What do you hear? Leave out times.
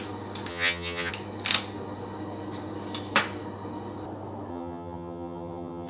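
Light scattered clicks and taps of hands handling baked cookies on parchment paper, about half a dozen.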